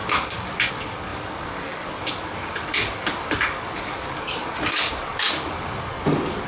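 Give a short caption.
Irregular clicks and light knocks of plastic storage containers, lids and packages being handled and set down.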